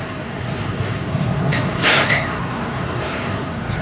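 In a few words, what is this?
shovel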